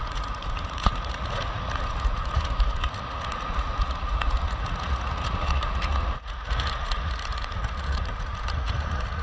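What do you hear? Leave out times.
Motorcycle riding noise: wind buffeting the microphone over the motorcycle's running and tyres on a wet road, steady throughout.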